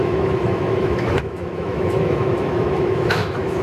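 Steady hum and rumble inside an R188 subway car, with two held tones over it. The sound drops a little about a third of the way in, and there are two short clicks near the end.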